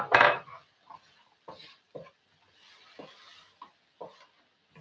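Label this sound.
stirring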